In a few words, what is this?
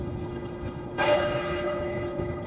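church bell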